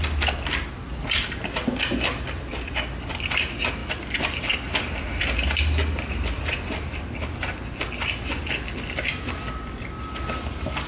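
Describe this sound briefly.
A person biting and chewing seafood boil food close to the microphone, with many sharp mouth clicks throughout.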